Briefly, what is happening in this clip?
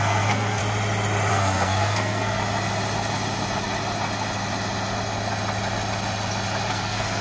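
Crawler bulldozer's diesel engine running steadily as it pushes earth, its pitch dipping briefly a few times as the load changes.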